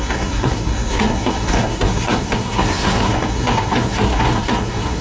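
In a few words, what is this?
paintbrush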